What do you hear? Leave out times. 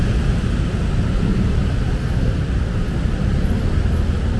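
City street traffic.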